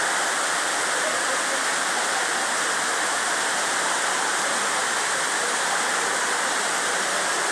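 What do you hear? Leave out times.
Loud, steady rushing noise with no breaks or changes.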